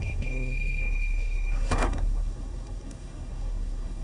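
Lexus RX 350's rear parking-sensor (Park Assist) warning beeping rapidly, then merging into one continuous high tone about half a second in, which signals an obstacle very close behind the reversing car. The tone cuts off just before two seconds in, with a short knock.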